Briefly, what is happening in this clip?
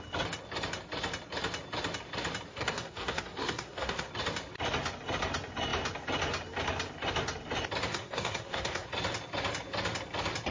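Camphor tablet press running: a fast, regular mechanical clatter as the punch stamps powder into tablets, with a faint steady high whine under it.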